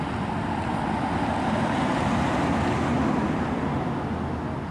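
Road traffic noise: a steady rush of passing cars that swells a little to its loudest about three seconds in, then eases off slightly.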